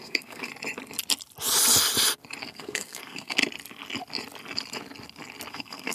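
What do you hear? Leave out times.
Close-miked eating of Buldak spicy stir-fried noodles and sauced chicken.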